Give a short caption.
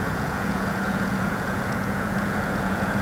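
Steady drone of an idling engine with a constant low hum, unchanging throughout.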